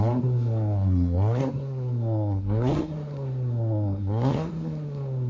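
Mitsubishi Lancer Cedia's four-cylinder engine revved four times through an exhaust with the resonator deleted and an HKS muffler, each rev rising quickly, peaking with a short burst of noise and falling back to idle.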